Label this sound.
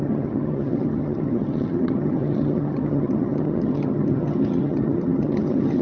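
car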